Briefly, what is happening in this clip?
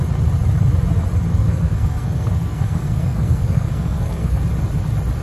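Pan of squid adobo boiling on the stove: a steady low rumble of the bubbling sauce and the heat beneath it.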